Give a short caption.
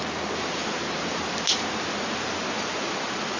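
Detent clicks of an Olympus OM20's ASA film-speed dial turned by hand: sharp single clicks and two quick runs of four clicks as the film speed is stepped down and back up.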